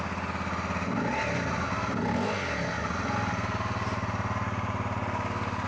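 Honda CRF250L's single-cylinder four-stroke engine idling steadily through its modified stock muffler, with two brief throttle blips about one and two seconds in. The owner thinks the muffler's packing is clogging and letting it run louder.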